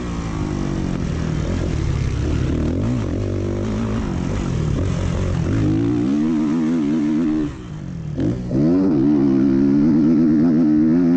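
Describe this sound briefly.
Motocross dirt bike engine being ridden hard, its pitch climbing and falling again and again as the rider opens and chops the throttle around the track, with a few abrupt throttle cuts.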